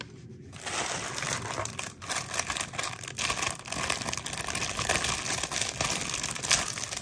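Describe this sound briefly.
Clear plastic packaging crinkling and rustling as hands pull it out of a cardboard mailer box and lift out a sealed plastic pouch.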